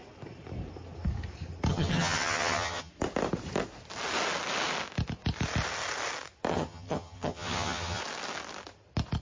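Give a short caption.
Fireworks going off.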